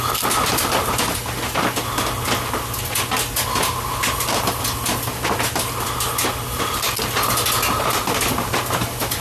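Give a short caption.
Razor blade shaving cork on a saxophone palm key riser.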